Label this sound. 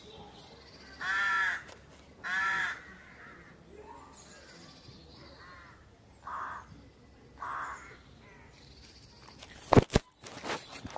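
animal calls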